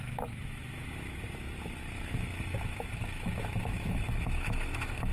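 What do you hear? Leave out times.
BMW adventure motorcycle running at low speed up a rocky dirt track, its engine a low rumble under frequent knocks and rattles as the bike jolts over rocks.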